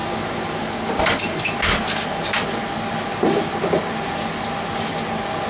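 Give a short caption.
Bar handling sounds.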